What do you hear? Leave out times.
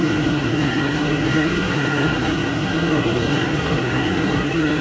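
Cabin noise of a Boeing 747-400 climbing after takeoff, heard from a window seat beside the wing: the steady drone of its General Electric CF6-80C2 turbofans, with several steady whining tones over a rush of airflow.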